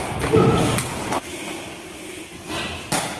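Sepak takraw ball kicked back and forth by players' feet: a few sharp thuds, echoing in a large sports hall.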